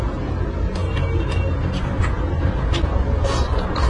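Close-miked chewing of braised pork ribs and rice, with several sharp wet mouth clicks over a steady low rumble.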